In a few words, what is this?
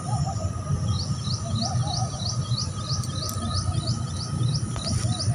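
bird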